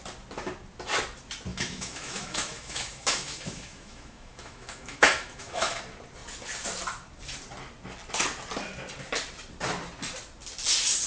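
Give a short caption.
Trading card packaging being handled.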